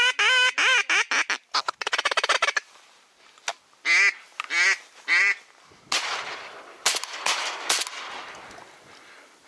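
Duck call blown in a series of quacks: a falling string of quacks, a fast chatter, then three single quacks. About seven seconds in come two sharp bangs about a second apart, shotgun shots.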